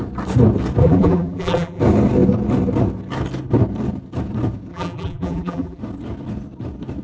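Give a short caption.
Several large Chinese lion-dance drums beaten with wooden sticks in a fast, dense run of strikes, the deep drum tones ringing under them.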